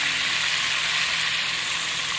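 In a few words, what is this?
frying fish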